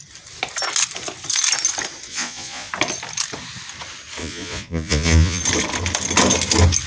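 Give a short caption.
Close clinking and rustling handling sounds, like keys jingling and clothing or the phone being handled.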